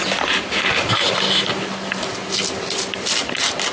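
A hand scraper scratching and ticking against cracked, crumbling concrete in short irregular strokes, over a faint steady hum.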